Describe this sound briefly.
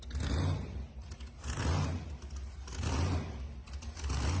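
Supercharged big-block V8 of a 1960s Chevrolet C10 running with a heavy, lumpy cam lope.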